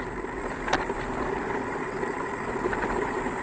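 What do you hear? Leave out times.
Bicycle ridden over a rough trail: a steady rolling drone with frequent sharp rattling clicks.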